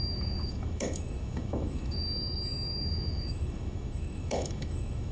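Handheld spot welder firing spot welds onto a strain gauge's steel mounting tab: two sharp snaps about three and a half seconds apart, with a fainter tick between them. About a second after each snap comes a faint high-pitched tone lasting about a second and a half, over a low steady hum.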